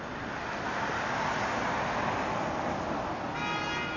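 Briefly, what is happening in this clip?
City street traffic: a steady wash of passing cars.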